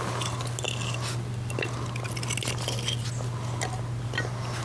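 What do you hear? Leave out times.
Dry split kindling sticks being laid by hand onto a fire stand's hanging fire sheet.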